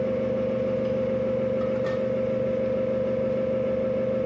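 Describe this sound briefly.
Kitchen range hood extractor fan running at a steady, loud hum.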